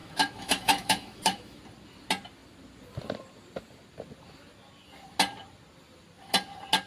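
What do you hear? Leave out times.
Sharp metallic clinks, about a dozen at irregular intervals, as a long steel tool knocks against the bolts and aluminium casing of a motorcycle engine crankcase while its bolts are undone.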